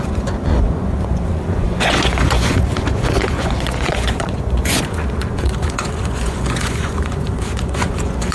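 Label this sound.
plastic bag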